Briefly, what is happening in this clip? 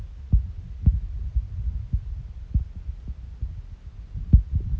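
Low rumble with irregular soft thumps: handling noise of a handheld phone camera being moved.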